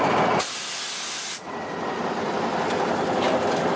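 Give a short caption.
Diesel engine of a 1985 Kenworth W900B dump truck running steadily, driving the hydraulic hoist as the dump body is raised.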